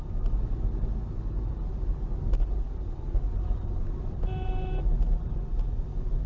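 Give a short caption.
Steady low road and engine rumble of a car driving at speed, heard through a dash cam's microphone inside the cabin.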